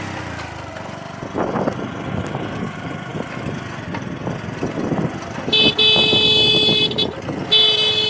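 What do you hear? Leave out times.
Motorcycle riding over a rough dirt track, with steady engine and wind noise and knocks from the bumps.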